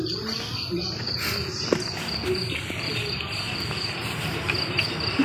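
A cricket chirping steadily in a fast, even pulse, with a few faint knocks as plastic toys are handled.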